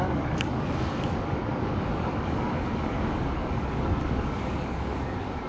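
Steady road and engine noise of a moving car heard from inside the cabin, a low, even rumble.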